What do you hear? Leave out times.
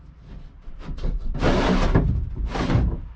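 Wooden smokehouse door being opened: a few clicks.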